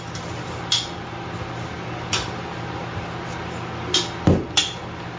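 Stainless steel KitchenAid mixer bowl clinking and knocking against a countertop as it is tipped over to empty out bread dough: a few light clinks, then a heavy knock about four seconds in and a lighter one just after. A steady low hum runs underneath.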